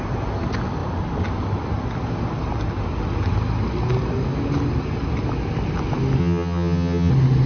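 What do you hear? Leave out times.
City street traffic: cars driving past on a multi-lane avenue, a steady rush of noise that slowly grows louder.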